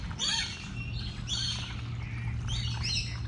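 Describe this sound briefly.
Dense chatter of bird calls: many short squawks and chirps, one after another without a break, over a low steady hum.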